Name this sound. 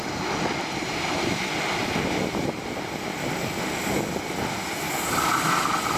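train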